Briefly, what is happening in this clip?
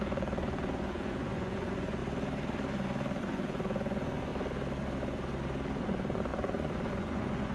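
Single-rotor helicopter hovering low with a load slung beneath it on a long line, its rotor chopping rapidly and steadily over the turbine's whine.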